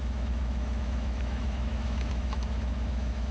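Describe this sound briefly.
EMD F40PH-2 diesel locomotive idling: the steady low drone of its 16-cylinder two-stroke engine, with an even hum over it.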